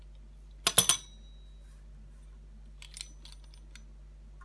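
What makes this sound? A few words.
pizza cutter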